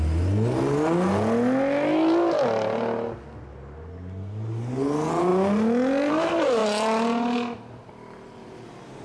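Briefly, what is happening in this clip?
Nissan GT-Rs' twin-turbo V6 engines accelerating hard away, pitch climbing steeply through each gear and dropping at the shifts, three long pulls in all.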